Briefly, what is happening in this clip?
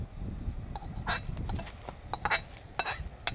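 Metal spoon clinking and scraping against a bowl as saltfish is scraped out into the cooking pot, with about seven irregular sharp clinks.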